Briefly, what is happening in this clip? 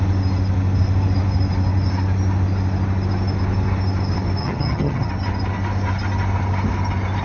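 Komatsu D50P crawler bulldozer's diesel engine running steadily under working load.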